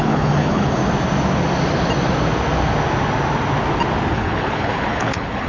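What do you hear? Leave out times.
Street traffic passing a signalised crossing, under the slow, regular tick of an Australian pedestrian crossing push-button's locator tone.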